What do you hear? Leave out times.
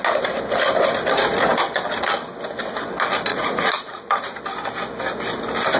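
Scissors snipping through a thin plastic 2-liter pop bottle in a run of sharp, irregular clicks, the plastic crackling as it is turned.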